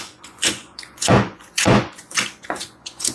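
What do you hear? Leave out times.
Fluffy slime made with shaving cream being poked and kneaded by hand in a plastic bowl.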